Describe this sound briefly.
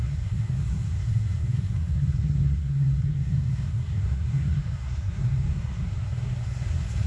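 Polaris General XP4 1000 side-by-side's engine running at a steady idle, a constant low rumble heard from inside its cab.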